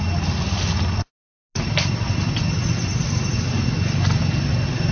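Steady low rumble with a faint, steady high whine above it. The sound drops out to total silence for about half a second a little after a second in.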